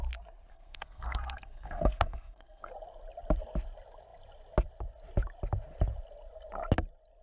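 River water heard through an action camera held underwater: a muffled, steady water sound with many sharp clicks and knocks and bubbling throughout.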